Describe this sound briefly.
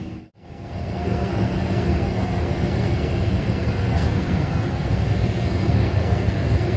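Intercity train of white coaches hauled by an electric locomotive rolling along the platform track: a steady rumble of wheels with a low, even hum.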